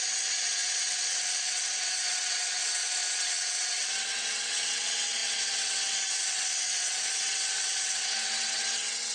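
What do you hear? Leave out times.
Bosch angle grinder running steadily with a polishing pad, buffing a steel scissor blade.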